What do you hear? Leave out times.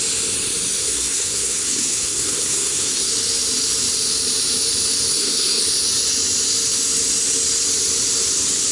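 Compressed air hissing steadily through a gravity-feed spray gun as it sprays clear coat onto a car roof.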